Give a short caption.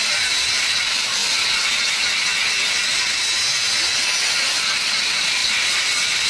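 Handheld angle grinder running steadily with a high whine, its disc grinding down the fresh weld seams on a Yamaha Fino 125 motorcycle's metal muffler shell to smooth them.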